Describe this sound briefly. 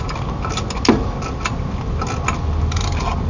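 Irregular metallic clicks and clinks of a ratchet and socket working the clutch pressure plate bolts, snugging them down a little at a time against the flywheel.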